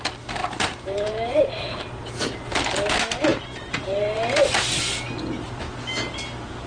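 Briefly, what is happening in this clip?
Hard plastic toys and bins knocking and clattering as a toddler rummages through a plastic toy storage organizer: a string of sharp knocks spread through the clip. Short rising vocal sounds from the child come in between.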